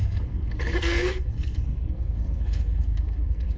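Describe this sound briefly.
Steady low rumble of road traffic and vehicle engines.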